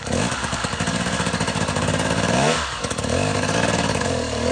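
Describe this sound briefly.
A dirt bike engine revving up and down again and again as the rider works the bike over a log on a steep slope.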